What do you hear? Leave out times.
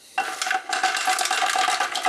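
Freshly made ice cubes being popped out of a portable fridge's ice-maker tray and clattering into a glass jar: a quick run of clinks and knocks.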